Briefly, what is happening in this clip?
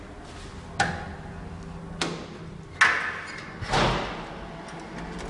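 Doors of a 1986 Tal traction elevator being worked by hand: a series of sharp latch clicks and door knocks as the landing door is opened and the car entered, over a steady low hum.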